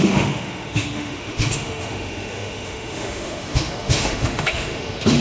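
Double-head pipe chamfering machine running with a steady hiss, with about eight sharp metallic clanks and clinks as short stainless steel tubes are handled and loaded at it.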